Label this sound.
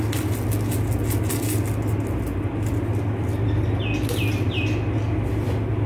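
food packet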